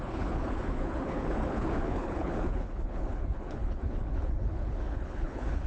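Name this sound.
jet airliner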